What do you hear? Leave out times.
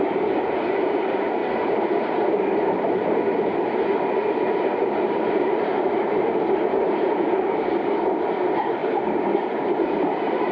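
Cambio 26-inch ring debarker running, its spiked feed rolls drawing logs through amid the sawmill's machinery: a loud, steady mechanical din with no distinct knocks.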